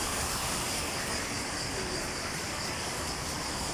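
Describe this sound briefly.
Steady outdoor background noise: a low rumble with a faint high hiss above it, no distinct events.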